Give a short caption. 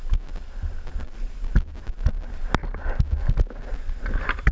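Mountain bike riding over a dirt singletrack, heard from a helmet camera.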